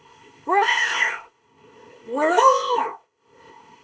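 A child's voice saying two colour names in turn, brown and then blue, each word high-pitched and rising then falling, put through an editing effect that makes the words hard to make out.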